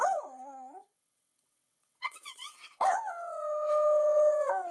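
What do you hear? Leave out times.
Yorkipoo howling in long, pitched notes that rise and fall, set off by a person's beeping noises.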